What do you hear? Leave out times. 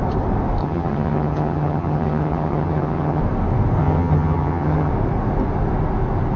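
Steady low road and tyre rumble of a Porsche Taycan Turbo S driving on a wet road, with no engine note.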